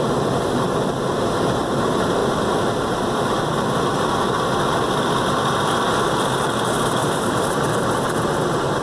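Steady mechanical rumble and hiss heard from inside the cabin of a car stopped at a car wash exit, with a slightly brighter hiss about five and a half to seven and a half seconds in.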